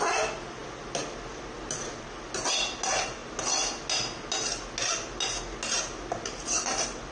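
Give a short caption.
Steel slotted spoon scraping and knocking against a pan and the rim of a steel mixer-grinder jar as fried vegetables are pushed into the jar.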